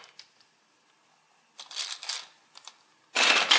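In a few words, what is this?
building blocks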